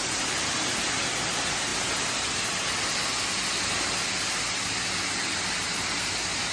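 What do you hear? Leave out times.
Automatic tunnel car wash running: a steady rush of water spraying and machinery working.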